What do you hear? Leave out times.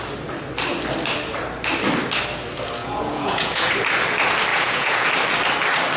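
Table tennis rally.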